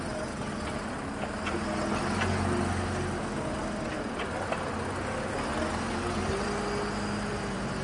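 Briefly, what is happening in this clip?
Mercedes-Benz Unimog U 5000's 4.7-litre four-cylinder diesel engine pulling the truck slowly, its pitch rising and falling several times as the throttle is worked.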